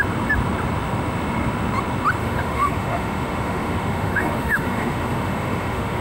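Young puppies whimpering: short, high squeaks, a few at a time in scattered clusters.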